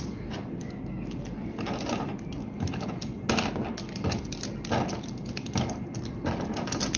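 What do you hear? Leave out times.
Loose plastic BIC ballpoint pens clicking and clattering against each other as they are picked up one by one and gathered into a bundle by hand.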